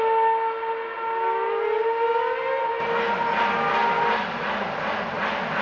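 A 2013 Formula 1 car's 2.4-litre V8 running at high revs on the straight: a steady, high, whining note that rises slightly. About three seconds in, the sound cuts to a rougher engine note that pulses about twice a second.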